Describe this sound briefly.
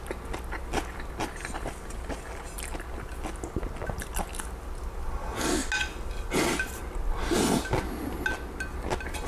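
Close-miked eating: chewing and crunching on crisp roasted seaweed and stir-fried noodles, with now and then wooden chopsticks clicking and scraping against a ceramic plate.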